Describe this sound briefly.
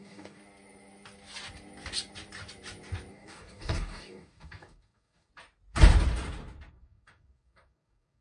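Indesit IWDD7143 washer dryer starting a timed tumble-dry programme. There is a short high beep from the control panel.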